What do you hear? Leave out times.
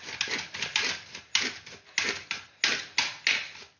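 A knife scraping and cutting at a whole raw fish while it is cleaned over a stainless-steel plate, in quick irregular strokes with clinks of metal on the steel.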